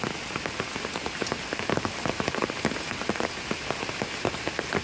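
Steady rain falling on pond water, with a dense, irregular patter of sharp drop ticks.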